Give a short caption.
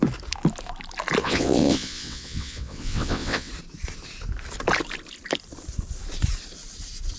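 Anchor chain and rope going over the side of a small inflatable boat as it is anchored: irregular rattles and knocks of chain and line against the boat, with water sloshing.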